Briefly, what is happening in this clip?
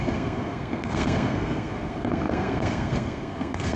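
Fireworks display: aerial shells bursting in quick succession, a dense run of bangs with no pause between them.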